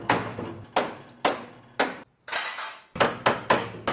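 Heavy hammer striking the rusty sheet-steel rear floor panel of a Daihatsu Mira to break it loose, each blow sharp with a short metallic ring. The blows come about one every half second, then a quicker run of five or six near the end.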